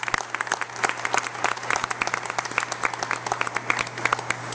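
Audience applauding, a dense patter of hand claps that stops just before the end, over a steady low hum.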